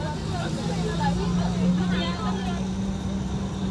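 Bus engine running with a steady low hum heard from inside the cabin, rising slightly in pitch about half a second in as it speeds up, under the chatter of passengers.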